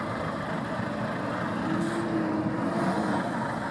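Volvo FH 500 tractor unit's 13-litre straight-six diesel running steadily as the unit turns slowly at low speed.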